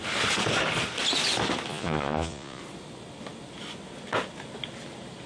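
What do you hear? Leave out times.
Cardboard boxes handled and set down on a table.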